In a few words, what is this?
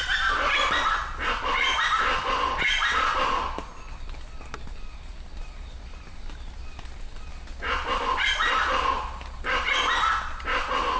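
animal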